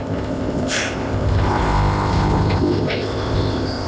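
Truck engine rumbling as it drives off, swelling about one and a half seconds in, with a short hiss of air about a second in.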